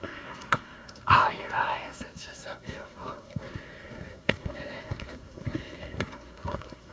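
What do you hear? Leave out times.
Soft, breathy whispered sounds close to the phone microphone from the person walking and filming, with scattered light footsteps and handling clicks.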